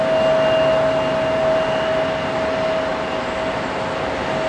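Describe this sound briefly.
Boeing 767-300 jet engines at takeoff power as the airliner lifts off and climbs away: a steady roar with a steady whine running through it, easing off slightly as it climbs.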